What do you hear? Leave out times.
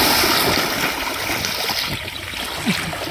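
Water churning and sloshing around elephants as they wade and swim through a shallow pond.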